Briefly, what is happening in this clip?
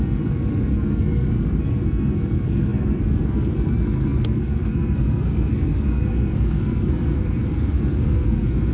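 Steady cabin noise of a Boeing 737-800 in flight: the hum of its CFM56-7B turbofan engines and rushing airflow, a constant low drone with no change in pitch.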